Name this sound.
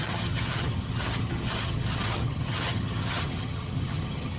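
fabric rustle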